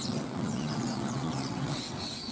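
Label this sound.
birds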